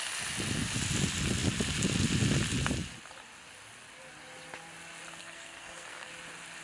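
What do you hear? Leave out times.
Mackerel and red peppers sizzling on a round metal griddle over a wood fire, a steady hiss.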